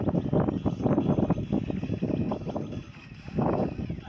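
Wind buffeting the phone's microphone, a loud uneven low rumble in gusts, easing briefly about three seconds in.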